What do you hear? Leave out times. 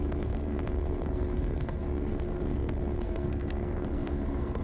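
Motorcycle engine running at a steady high cruising speed, its pitch holding constant, mixed with heavy wind rush on the handlebar-mounted microphone.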